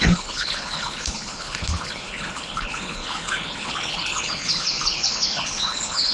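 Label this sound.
songbird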